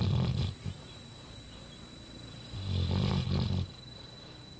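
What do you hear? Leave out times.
A sleeping dog snoring.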